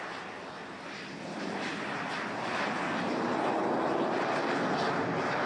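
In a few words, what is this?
jet engine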